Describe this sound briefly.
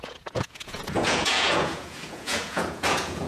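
Footsteps of a person walking while carrying a stack of cardboard boxes.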